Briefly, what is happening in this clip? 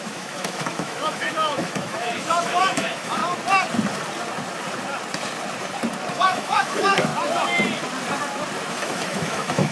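Distant shouts and calls from canoe polo players and spectators come and go over a steady background hiss.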